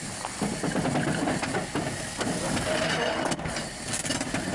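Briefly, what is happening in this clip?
Steam hissing loudly from a 1908 Orenstein & Koppel 0-4-0 steam locomotive, escaping low at the front near the cylinders.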